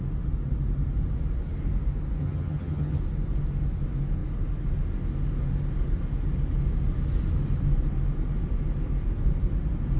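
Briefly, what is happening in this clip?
Steady low rumble of engine and tyre noise inside a car's cabin while driving along a city street, with a few faint clicks and bumps.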